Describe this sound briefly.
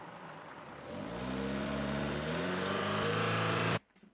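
A motor vehicle engine running.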